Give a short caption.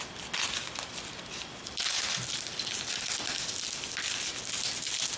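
Sheets of dried seaweed (gim) crackling and crinkling under the fingers as kimbap is rolled, the brittle sheet cracking open.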